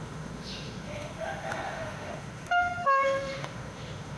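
Two short blasts of a train horn, a brief higher note and then a longer lower one, about halfway through.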